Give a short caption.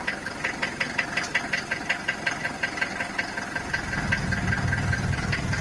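Mercedes-Benz 200D (W115) four-cylinder diesel engine being started: the starter cranks briefly.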